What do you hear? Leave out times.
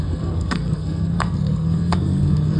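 Oiled roti dough being patted and pressed out by hand on a steel table.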